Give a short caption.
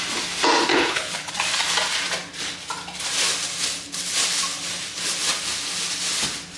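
Packaging wrap rustling and crinkling as a cast aluminium cooking pot is pulled out of its box and unwrapped, with light clinks of the metal pot.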